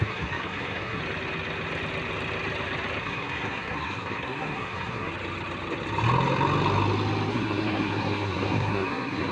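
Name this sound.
backhoe loader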